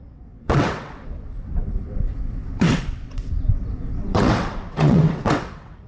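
Five gunshots: two single shots about two seconds apart, then three in quick succession about half a second apart.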